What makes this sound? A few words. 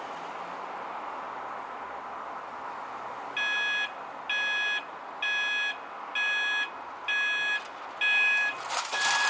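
level crossing alarm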